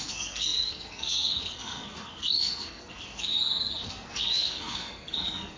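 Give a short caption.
Small caged finches chirping. A held call comes first.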